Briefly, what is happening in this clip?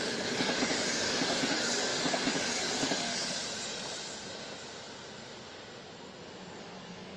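An Intercity passenger train rolling past at speed, a steady rail-and-wheel noise.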